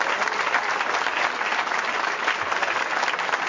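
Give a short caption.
Audience applauding.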